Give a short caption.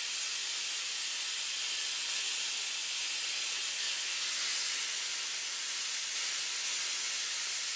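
Vacuum oil extractor hissing steadily as it sucks oil out of the engine sump through a tube in the dipstick tube; it starts abruptly. The oil it draws out is a small flushing charge of fresh oil.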